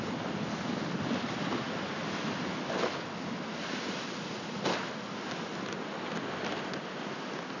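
Rough inlet surf washing and breaking, with wind buffeting the microphone. There are two louder splashes, about two and a half and four and a half seconds in.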